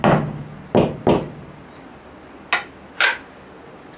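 Bamboo being split with a bamboo-working knife: the blade knocked into the end of the bamboo against a wooden stump block. Five sharp knocks and cracks come in two bunches, three then two, the first leaving a short low ring.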